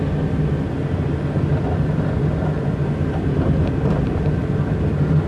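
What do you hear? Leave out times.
Steady low engine and tyre rumble heard from inside the cabin of a moving car, with a few faint clicks.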